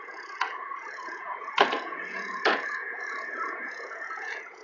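Canoe paddle knocking sharply against the canoe three times, loudest just under two seconds in, over a steady chirring background.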